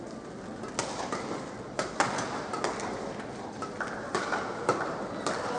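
Badminton rally: sharp cracks of rackets striking the shuttlecock, coming irregularly from a few tenths of a second to about a second apart, mixed with players' footfalls on the court, over a steady haze of arena noise.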